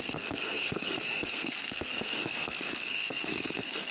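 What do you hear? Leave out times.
Fireworks show: a dense, irregular barrage of bangs and crackling bursts.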